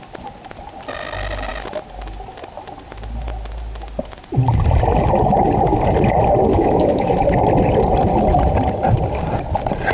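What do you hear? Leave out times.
Scuba diver breathing underwater through a regulator: two long burbling bursts of exhaled bubbles, with short hissing inhalations between them.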